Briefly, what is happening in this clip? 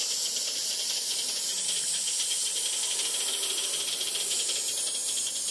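2.5-inch gauge LBSC Ayesha live steam locomotive running, with a steady hiss of steam and a light rattle.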